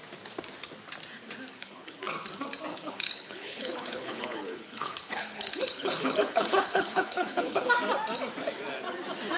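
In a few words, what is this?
voices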